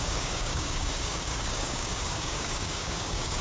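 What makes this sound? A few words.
fountain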